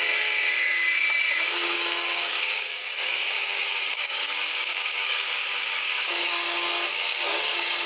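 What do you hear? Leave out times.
Bench milling machine cutting an aluminium plate with an end mill: a steady motor-and-cutting noise with a whining tone.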